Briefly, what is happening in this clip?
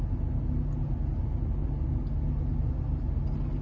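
A Jeep's engine idling, heard inside the cabin as a steady low hum.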